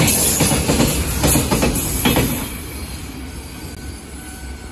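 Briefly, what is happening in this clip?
Railway train passing close by, its cars rumbling and clacking over rail joints.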